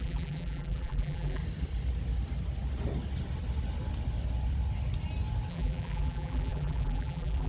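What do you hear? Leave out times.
Steady low rumble of a moving road vehicle, engine and road noise heard from on board.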